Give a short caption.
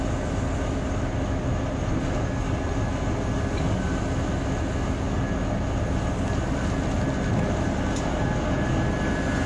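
Large diesel mining machinery, a Komatsu hydraulic mining excavator and an XCMG XDE260 mining dump truck, running steadily during loading: a dense, even engine drone with a faint steady whine.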